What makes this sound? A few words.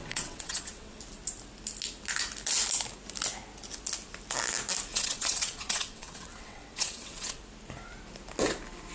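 plastic egg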